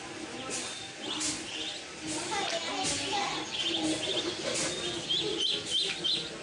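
A brood of Muscovy ducklings peeping in quick, high clusters of chirps, with several short scratchy noises mixed in.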